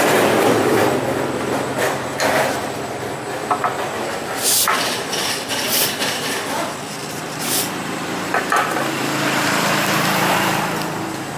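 Metal repair work: a steady low machine hum with a series of short metallic knocks and clanks spread through, plus a few brief louder noisy bursts.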